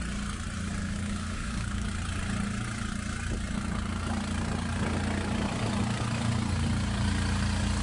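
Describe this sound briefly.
An engine running steadily, a constant low drone with no change in speed.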